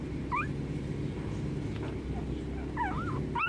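Young puppies whining and squeaking: one short rising whimper near the start, then several overlapping high whines from about two and a half seconds in, the loudest near the end.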